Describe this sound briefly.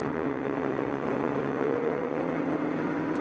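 Snowmobile engine running under way, its pitch rising and falling as the throttle changes.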